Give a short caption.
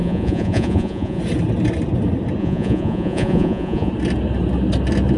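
Road and wind noise of a moving car heard from inside the cabin: a steady low rumble with frequent sharp clicks and rattles.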